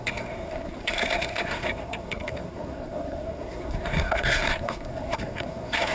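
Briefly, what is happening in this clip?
Handling noises on a boat deck as a landed fish is unhooked: short scrapes and clatter of a metal tool, landing net and rod.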